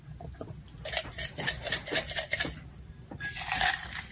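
Folded paper raffle slips rattling and rustling in a small glass jar as it is shaken, in irregular clusters of quick light clicks from about a second in, with a papery rustle near the end.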